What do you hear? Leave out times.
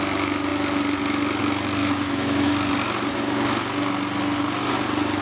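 Walk-behind lawn mower engine running steadily at a constant pitch as the mower is pushed.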